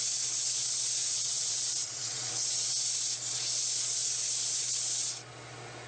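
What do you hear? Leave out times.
Hand-held sandpaper pressed against a wooden spindle spinning on a lathe.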